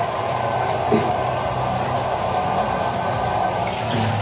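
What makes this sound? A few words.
shower water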